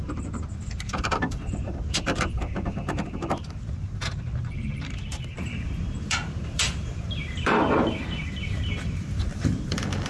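Scattered clicks and taps of a Phillips screwdriver backing out the side screws of a Chevy pickup's taillight assembly, with one louder knock about seven seconds in.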